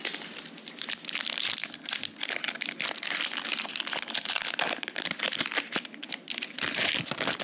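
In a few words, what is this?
card pack wrapper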